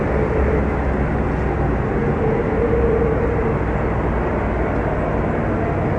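Steady jet airliner engine noise from an aircraft on the ground: a low rumble with a faint steady mid-pitched tone.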